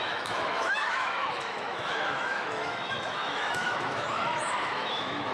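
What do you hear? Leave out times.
Busy volleyball tournament hall: a steady babble of many voices from players and spectators across several courts, echoing in the large room, with volleyballs being struck and bouncing and short high squeaks scattered through it.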